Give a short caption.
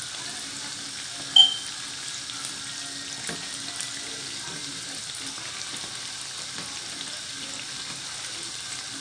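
Lentil-batter fritters (dahi bara) deep-frying in oil over a medium flame: a faint, steady sizzle with light crackles.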